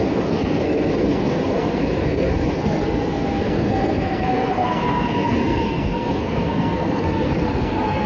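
Pesa Dart ED161 electric multiple unit rolling by, with a steady wheel-and-rail rumble. A thin whine steps up about halfway through, slides slowly down in pitch, then drops lower near the end.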